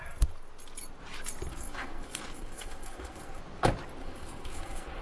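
Metallic jangling and clicking handling sounds, with a sharp knock about half a second in and a louder one near four seconds.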